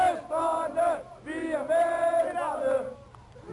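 Crowd of ice hockey fans chanting in unison, in short rhythmic sung phrases. The chant dips about two and a half seconds in and starts again near the end.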